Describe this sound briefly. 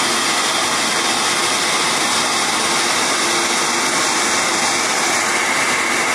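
Hair dryer blowing steadily, drying a freshly painted layer of paint.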